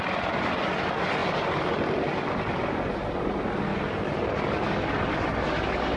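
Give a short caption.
Steady engine drone over a constant rushing noise.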